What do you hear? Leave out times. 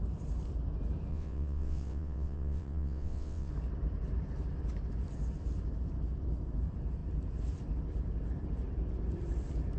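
Steady low wind rumble on the microphone, with a few faint clicks.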